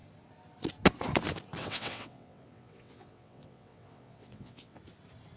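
Hands handling a cardboard car chassis and its small plastic wheel-and-motor unit: a short cluster of sharp clicks and rustles about half a second in, then a few faint ticks.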